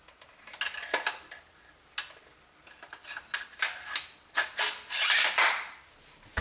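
Beretta A391 Xtrema 2 shotgun barrel being slid over the magazine tube and onto the receiver: metal clicks and scraping, with a longer scrape about four and a half seconds in and a single knock near the end.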